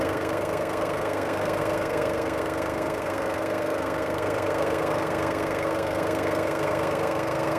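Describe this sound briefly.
Inboard motor of a small covered passenger boat running steadily under way, a constant even engine drone.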